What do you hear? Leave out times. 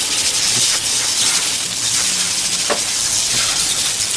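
Stylus surface noise from a vinyl record.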